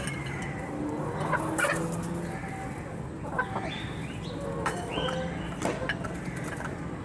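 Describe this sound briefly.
Desi Golden Misri hens clucking in short, repeated calls as they feed.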